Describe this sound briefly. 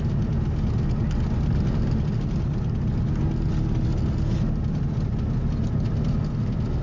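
MCI D4500CT motorcoach cruising at highway speed, heard from inside the passenger cabin: a steady low engine drone mixed with road noise.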